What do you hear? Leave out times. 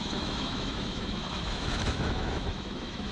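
Rescue helicopter hovering low overhead: a steady rotor and turbine din with a constant high whine. It is mixed with the rush of rotor downwash and wind buffeting the microphone.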